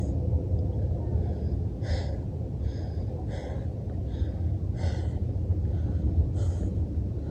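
A person breathing in and out, with a breath about every second and a half, over a steady low rumble.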